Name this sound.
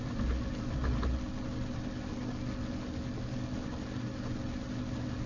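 hum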